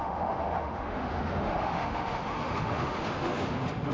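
Engine noise from two display aircraft flying overhead, a steady, even sound.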